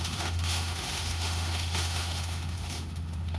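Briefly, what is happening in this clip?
Plastic wrapping film crinkling and rustling as it is pulled off a new stainless-steel motorcycle exhaust silencer, louder in patches, over a steady low hum.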